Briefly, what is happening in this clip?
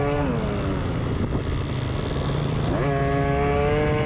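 Dirt bike engines racing off-road. The revs climb, hold and drop again several times as the bikes are throttled up and back off. A steady lower engine drone runs underneath.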